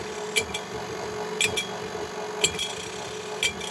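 KitchenAid tilt-head stand mixer running on slow with a steady motor hum. A quick double metallic click comes about once a second as the flat beater sweeps over a dime in the bottom of the steel bowl. The dime only moves now and then, which shows the beater height is set about right.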